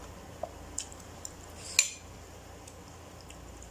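A metal spoon clinks against a ceramic bowl a few times, the loudest clink about two seconds in with a short ring, over a low steady hum.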